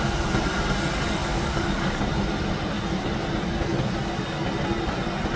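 A split second of TV-static hiss with a steady beep cuts off right at the start. Then comes a steady rumble and hiss with a constant low hum: airport apron noise around a parked airliner.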